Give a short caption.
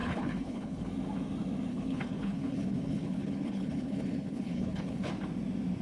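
JCB 3DX backhoe loader's diesel engine running steadily under digging work, with scattered knocks and scrapes of the bucket on rock and soil.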